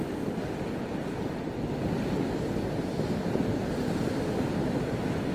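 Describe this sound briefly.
Ocean surf breaking and washing on the shore: a steady, deep rushing of waves.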